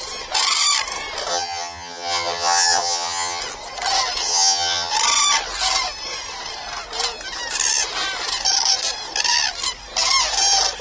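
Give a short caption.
A large flock of common cranes calling: many overlapping trumpeting calls, some near and louder, others farther off, continuing throughout.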